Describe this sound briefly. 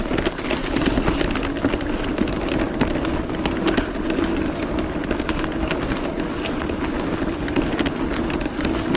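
Bafang BBS01 mid-drive e-bike motor whining at a steady, slightly wavering pitch as the bike rolls down a muddy trail.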